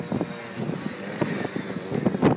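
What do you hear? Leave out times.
Suzuki LT50 youth quad bike's small two-stroke engine running as it rides along a dirt track, with irregular buffeting on the microphone.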